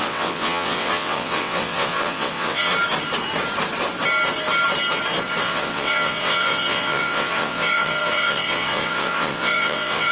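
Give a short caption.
Steam locomotive running under steam, heard from its cab: steady chuffing exhaust and hiss with a fast even beat.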